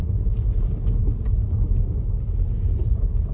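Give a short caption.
Steady low rumble of a car rolling slowly over a gravel driveway, heard from inside the cabin.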